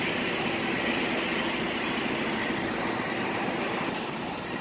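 A semi truck's diesel engine running, heard from inside the cab as a steady drone with a low hum under it, a little quieter near the end.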